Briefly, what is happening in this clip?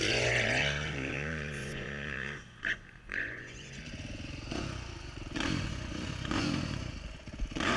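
Dirt bike engine, heard from the rider's helmet, revving up and easing off again and again as the bike is ridden through sand and brush, with brush scraping against the bike and the chassis rattling over the rough ground.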